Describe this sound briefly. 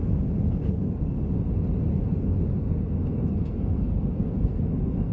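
Airbus A320 jet engines spooling up to takeoff thrust, heard from a cabin seat over the wing.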